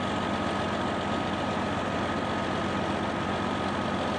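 Heavy truck engine idling steadily and loudly, with a thin steady whine above it.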